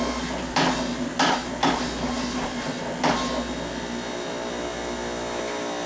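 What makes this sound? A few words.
juicer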